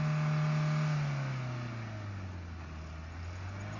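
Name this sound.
car engine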